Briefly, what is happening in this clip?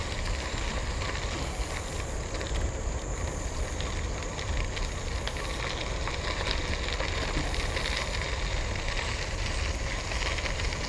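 Bicycle tyres crunching and crackling over a gravel trail, with a steady low rumble underneath.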